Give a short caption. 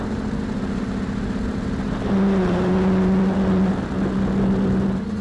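RC Logger Eye One Xtreme quadcopter's electric motors and propellers buzzing in flight, heard from on board: a steady hum that wavers in pitch with throttle.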